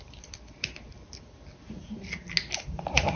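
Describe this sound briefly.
Dog toothbrush bristles scrubbing a red teacup poodle puppy's front teeth.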